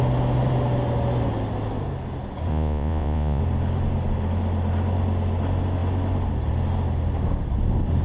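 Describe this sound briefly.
Mitsubishi Pajero Evolution's 3.5-litre V6 pulling the truck up a steep dirt climb.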